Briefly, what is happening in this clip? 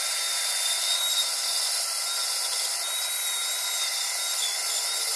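Small high-speed power tool running steadily, its high whine dipping briefly in pitch again and again as it is pressed into the work.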